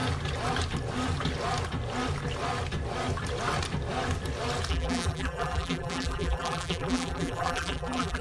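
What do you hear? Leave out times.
Brastemp Ative BWL11 top-loading washing machine in its wash cycle: the agitator churns the clothes back and forth in soapy water, a steady sloshing with an even, repeating rhythm.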